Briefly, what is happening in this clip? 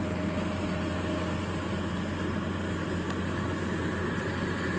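Kubota DC-93 rice combine harvester at work cutting rice.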